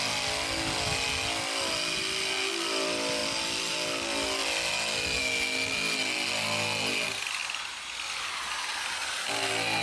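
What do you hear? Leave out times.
Handheld electric drum sander grinding down the weld seam and surface of a steel quarter panel, its motor running steadily under load.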